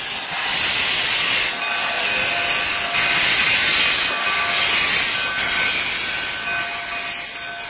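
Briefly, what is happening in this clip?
Steam locomotive No. 489 venting steam from its cylinder drain cocks.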